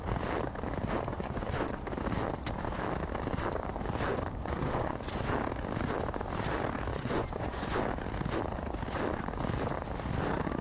berlin, tempelhofer feld: grasland - DOPAL: grassland
cold and windy afternoon (-10 degrees celsius), snow walk, steps in the snow, short description of the situation by hensch
Descriptions Of Places And Landscapes: december 4, 2010
4 December 2010, 16:01